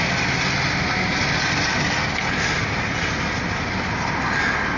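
Steady vehicle noise inside a car's cabin, an even hum and rumble with no distinct events.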